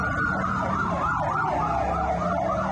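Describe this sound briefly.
Police sirens wailing.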